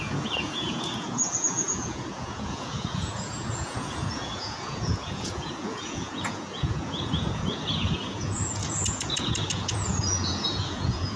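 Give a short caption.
Small birds chirping, with scattered short high calls, over a steady low rumble.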